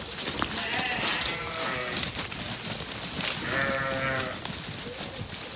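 Sheep bleating: a call about a second in, a louder and longer bleat around four seconds in, and a couple of short calls near the end.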